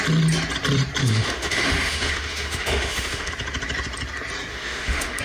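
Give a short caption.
A man's low wordless voice in short hums and drawn-out tones, with clicks and rustles from small plastic toy car parts and a paper leaflet being handled.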